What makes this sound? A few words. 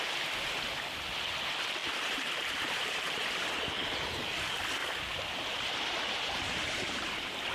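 waves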